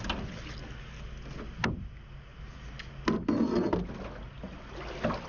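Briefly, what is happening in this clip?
A 12-foot aluminum jon boat being poled through lily pads and weeds: irregular scraping and swishing of plants along the hull, knocks from the pole and water sloshing.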